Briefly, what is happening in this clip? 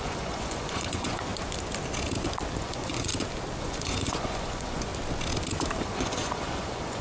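A knife slicing thin rounds off a carrot held in the hand, each cut a crisp snap, with the slices dropping into a metal pot.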